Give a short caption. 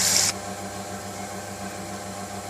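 Prawn curry sizzling in a pan over a gas burner.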